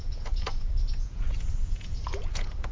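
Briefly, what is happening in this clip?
Scattered sharp clicks and light taps from handling a spinning rod and reel as the lure is worked, over a steady low rumble.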